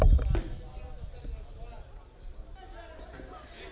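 Two sharp, dull thumps right at the start, then faint, distant voices of players on the pitch.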